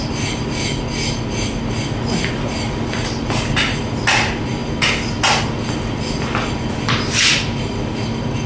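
Handling noise: faint scratchy rubbing, then a few louder short rustling swishes between about three and a half and seven and a half seconds in, over a faint steady hum.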